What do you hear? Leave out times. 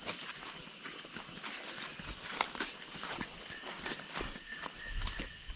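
Steady high-pitched drone of forest insects.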